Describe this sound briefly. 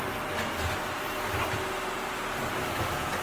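Tractor engine running with a low, uneven rumble while digging.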